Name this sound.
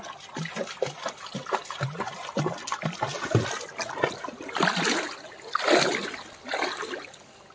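dog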